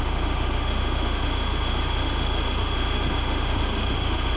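An engine idling steadily, a constant even hum with a thin high tone over it.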